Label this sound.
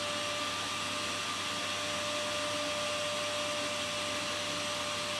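vacuum cleaner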